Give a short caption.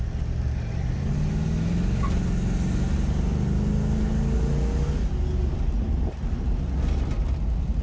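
1970 Plymouth Barracuda's 440 cubic-inch Six Barrel V8 (three two-barrel carburetors) running under way, heard from inside the cabin with a deep, steady rumble.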